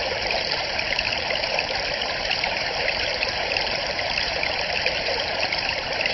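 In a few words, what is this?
running water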